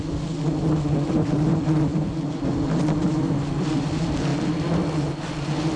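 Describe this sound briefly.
Swarm of wild honeybees buzzing around their hives, a dense, steady low drone.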